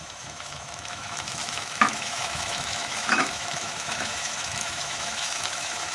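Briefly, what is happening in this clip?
Onions and tomatoes sizzling in hot oil in a kadai, stirred with a plastic slotted spatula that knocks against the pan a few times.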